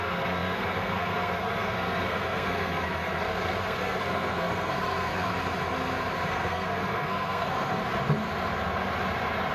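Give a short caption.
CAT 375 hydraulic excavator's diesel engine running steadily under load while digging and loading a haul truck.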